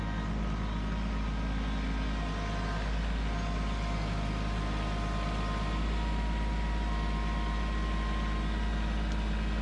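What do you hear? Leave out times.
Kubota LX2610 compact tractor's three-cylinder diesel engine running steadily as the front-loader grapple works.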